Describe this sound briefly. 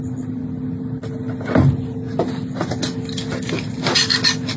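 A steady low hum runs throughout.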